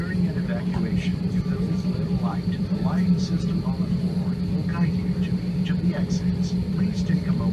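Steady low drone inside the cabin of an Airbus A320 taxiing, engines and cabin air running, with a recorded safety announcement voice over it.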